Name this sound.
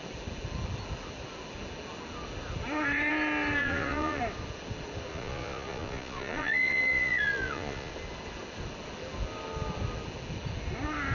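red deer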